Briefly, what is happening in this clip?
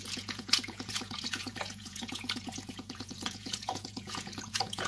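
Water splashing and sloshing in a basin as a hand presses fresh mint leaves down under the water to soak them, in quick irregular strokes, with a faint low hum underneath.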